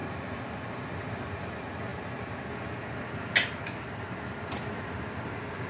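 Steady fan-like background hum, with one sharp click about halfway through and a fainter click about a second later.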